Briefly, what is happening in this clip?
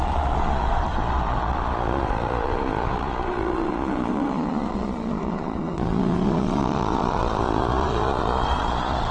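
Heavy wind noise on the microphone while riding an electric mini bike.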